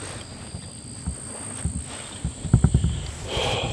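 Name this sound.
rustling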